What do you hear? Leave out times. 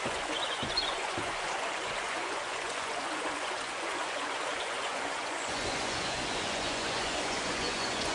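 Shallow forest brook trickling and burbling over stones, a steady rushing hiss of water; its tone shifts abruptly several times.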